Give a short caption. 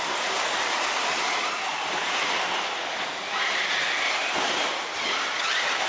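Bergonzoni R1 electric brushless 1/8-scale buggy running on a loose dirt track: a rattling hiss of drivetrain and tyres that rises and falls as it speeds up and slows.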